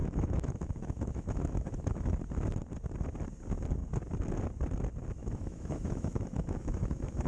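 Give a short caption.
Wind buffeting the microphone of a motorcycle-mounted camera while the bike is ridden along, uneven and rumbling, with the motorcycle's running and road noise beneath it.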